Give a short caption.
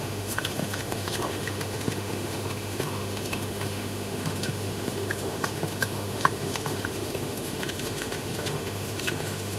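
Shetland sheepdog mother licking and chewing at her newborn puppy's amniotic sac, heard as faint wet smacks and small clicks scattered throughout, over a steady low hum.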